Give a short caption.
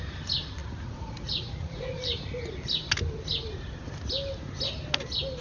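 Birds calling.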